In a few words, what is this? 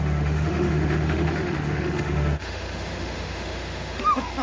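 leaf blower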